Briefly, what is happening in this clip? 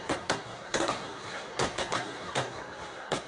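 Daytime fireworks barrage (Kerala vedikettu).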